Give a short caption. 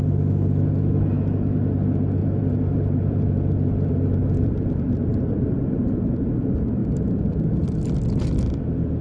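Car engine and tyre noise heard from inside the cabin while driving, a steady low drone.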